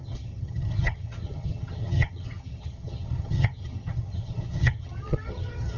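Kitchen knife slicing peeled ambarella (cóc) thinly on a round wooden chopping board. Each cut ends in a sharp knock of the blade on the board, six cuts a little over a second apart.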